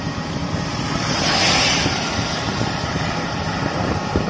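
A three-wheeler rickshaw running along a wet road, a steady low drone with road noise. A hiss swells and fades about one and a half seconds in.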